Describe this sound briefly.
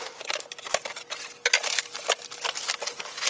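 Unpacking handling noise from a printer's packaging: crackly rustling of a plastic bag, squeaks and knocks of polystyrene foam and cardboard, and irregular clicks.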